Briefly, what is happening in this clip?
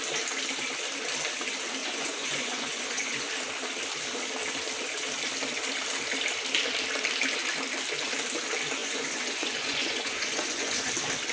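Water pouring and splashing steadily into a koi pond, a continuous rushing hiss.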